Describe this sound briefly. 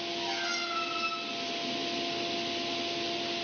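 Sliding-table panel saw running and cutting through a large laminated panel: a steady blade whine under a rough, continuous cutting noise.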